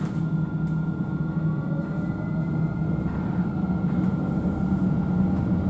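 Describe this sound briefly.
Alstom Citadis tram heard from inside the passenger cabin as it pulls away and runs along street track.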